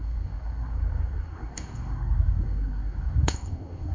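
Small scissors snipping a thin metal piece twice, about a second and a half apart, the second snip louder.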